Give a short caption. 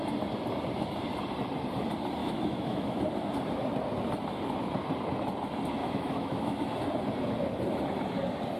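12-coach electric multiple unit (EMU) local train approaching and passing: a faint rumble.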